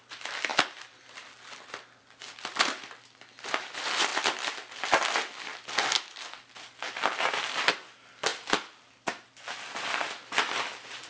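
Plastic bubble-wrap packaging crinkling and crackling as it is cut open with a knife and handled, with many irregular sharp clicks and snaps.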